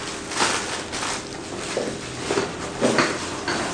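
Plastic bag rustling and crinkling with a few irregular knocks as barbell collars are handled and packed into it.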